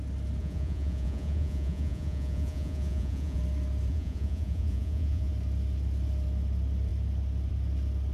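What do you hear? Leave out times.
Boat engine running with a steady low drone, with a few faint clicks over it.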